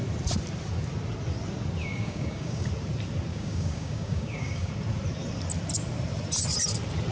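Outdoor background with a steady low rumble. Over it, a faint high call falls in pitch and then holds briefly, three times about two seconds apart. A short high hiss comes near the end.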